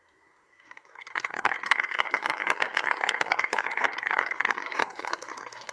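Crowd applauding: clapping starts about half a second in, swells quickly, and begins to die away near the end.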